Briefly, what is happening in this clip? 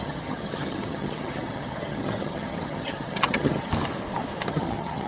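Bush ambience: a steady high-pitched insect drone.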